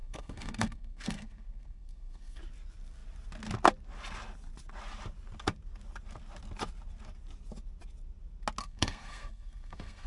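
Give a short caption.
Small objects being handled at close range: a string of clinks, scrapes, rustles and knocks.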